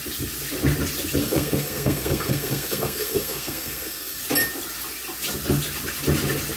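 Kitchen work noises: soft irregular clatter and rustle over a low hum, with one sharp clink about four seconds in.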